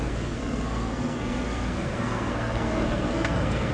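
Yamaha 115 outboard motor idling with a steady low hum.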